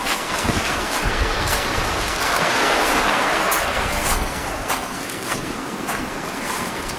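Footsteps crunching on a pebble beach, about two steps a second, with a rushing noise swelling about two to four seconds in.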